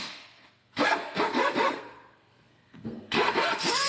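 A clatter, then a handheld rotary tool's small electric motor whining up and stopping in several short stutters about a second in. Near the end it stutters again, then runs on steadily and steps up in pitch as it is used to enlarge a hole in the car's headlight bucket.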